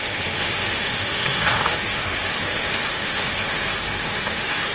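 Yogurt-marinated chicken tikka cubes sizzling steadily in oil in a grill pan as the marinade gives off its water, which is being cooked dry. A spatula scrapes the pan briefly a little under two seconds in.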